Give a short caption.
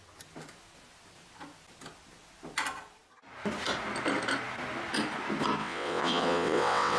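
Hand work on wooden parts: scattered light taps and clicks as pieces are handled and fitted.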